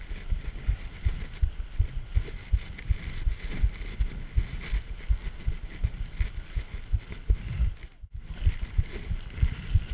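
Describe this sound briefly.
Giant Trance full-suspension mountain bike rolling over a bumpy dirt and gravel track: a dense, irregular run of low thumps and rattles as it takes the ruts and stones.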